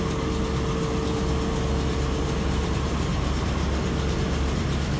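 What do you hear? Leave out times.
Steady, loud din of a bulk carrier's engine room.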